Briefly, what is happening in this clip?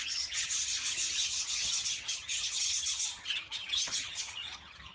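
A flock of budgerigars chattering, many birds calling at once in a dense, unbroken stream of high chirps and squawks.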